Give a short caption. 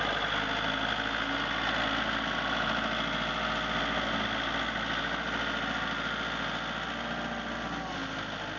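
Kubota compact loader-backhoe tractor's diesel engine running steadily.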